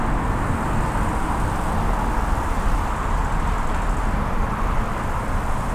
Soundscapes > Urban
AMBInsc Bow-winged grasshoppers on a hill by the busy roads, Karlskrona, Sweden
Recorded 10:24 16/08/25 In a dry grassy field on top of the Blåport hill on a summer day. While cars from a highway and road drive by lots of bow-winged grasshoppers are heard, competing with the traffic in loudness. Also a pigeon, and a nearby flagpole is heard at the end. Zoom H5 recorder, track length cut otherwise unedited.
Daytime, Hill, Bow-winged, Road, Field, Stridulating, Grasshopper, Traffic, Town, Summer, Grass, Cars, Field-Recording, Pigeon